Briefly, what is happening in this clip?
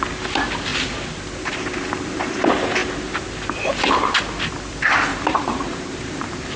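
Tennis rackets hitting the ball back and forth in a rally on a clay court.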